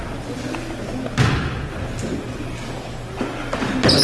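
A basketball bounces once on a hardwood gym floor, a single sharp thud about one and a half seconds in, as a free throw is lined up. Near the end the gym's crowd noise and voices swell as the shot goes up.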